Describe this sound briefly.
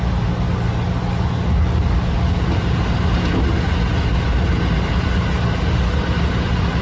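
Running sound of a JR 211 series electric train heard from inside the passenger car.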